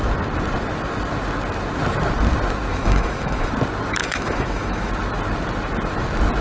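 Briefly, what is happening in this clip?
Low car rumble heard from inside the cabin through a dashcam microphone.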